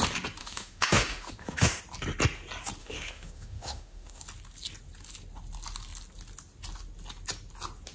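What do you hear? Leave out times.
Slime handling: sticky clicks and crackles as slime and clay are pressed out of a clear plastic compartment tray.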